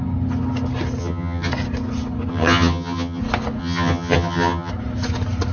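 Small cardboard box being handled and opened: paper rubbing and scraping, small taps and clicks as the inner tray slides out, with one sharp snap about two and a half seconds in as the loudest sound. A steady low hum runs underneath.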